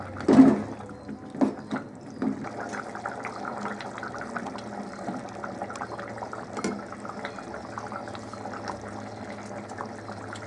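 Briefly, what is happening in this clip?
Mutton curry bubbling in an aluminium pot, stirred with a metal ladle that knocks against the pot several times.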